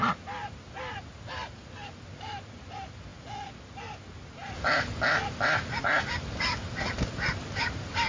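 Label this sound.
duck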